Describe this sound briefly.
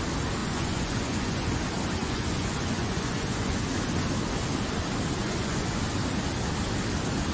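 Fast mountain river rushing over boulders and a small cascade: a steady, even whitewater rush with no change in level.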